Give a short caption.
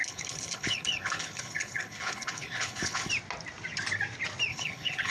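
A flock of chickens feeding, with many short, high clucks and chirps overlapping and scattered sharp clicks and rustles among them.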